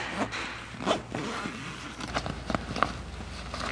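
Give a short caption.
Zipper of a vinyl rooftop-tent travel cover being pulled along in short, uneven tugs, with the stiff cover rustling under the hands.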